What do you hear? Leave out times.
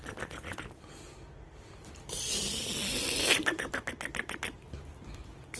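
Bedding rustling and scraping as a miniature dachshund scrambles on a comforter, playing with a hand. It comes in three rough spells, each trailing off into a quick run of scratchy strokes.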